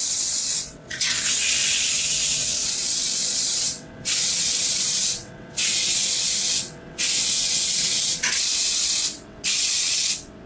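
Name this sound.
spray paint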